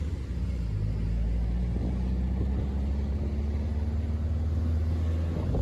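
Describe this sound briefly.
Tofaş car's four-cylinder engine and exhaust running under throttle while driving in low gear.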